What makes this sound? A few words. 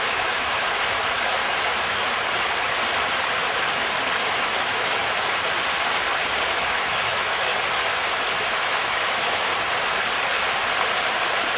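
river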